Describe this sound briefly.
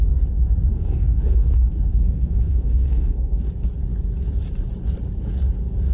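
Cabin noise of a vehicle driving slowly down a rutted dirt road: a steady low rumble from the tyres and suspension, with light rattles and jangling over the bumps.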